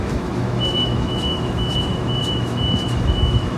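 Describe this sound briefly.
Electric passenger train's door-closing warning.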